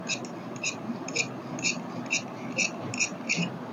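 Tailor's scissors cutting blouse fabric along a chalk line, a quick run of short snips about two a second that stops a little before the end.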